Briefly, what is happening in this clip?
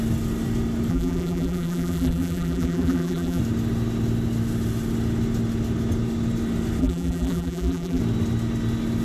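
Combine harvester running steadily while harvesting, heard from inside the cab: a constant low engine and machinery drone with an unchanging hum.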